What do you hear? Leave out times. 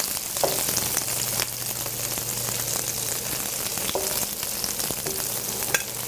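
Asparagus sizzling in oil in a frying pan, a steady hiss.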